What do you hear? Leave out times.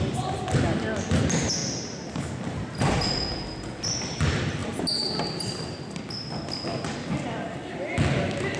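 Basketball game sounds echoing in a large gym: a basketball bouncing on the hardwood and sneakers squeaking in short high squeals, over indistinct voices.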